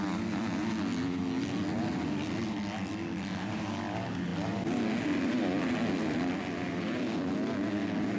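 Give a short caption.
MX2 motocross bikes' 250cc four-stroke engines racing, revving up and down without pause, their pitch rising and falling with every throttle change.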